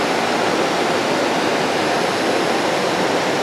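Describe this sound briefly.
Steady cabin noise of a Boeing 787-8 airliner in flight: an even hiss of engine and airflow noise through the fuselage.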